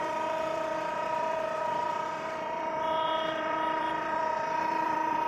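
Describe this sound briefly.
Air horn of an EMD GT38ACL diesel-electric locomotive sounding one long blast at a steady pitch, cutting in abruptly.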